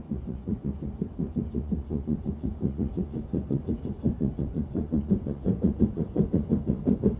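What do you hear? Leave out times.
Great Central 'Director' class two-cylinder 4-4-0 steam locomotive working a passenger train, its exhaust beats coming fast and even and growing louder as it approaches.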